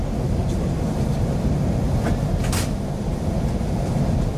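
Electric passenger train running, heard from inside the carriage: a steady low rumble of wheels on the rails, with a couple of short clicks a little past halfway through.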